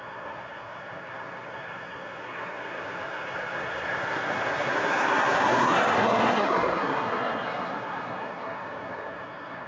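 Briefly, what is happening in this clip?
Cars passing on the road one by one.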